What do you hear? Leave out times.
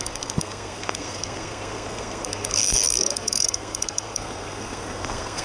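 KastKing Zephyr 1000 spinning reel's drag ticking in rapid bursts as a hooked chinook salmon takes line.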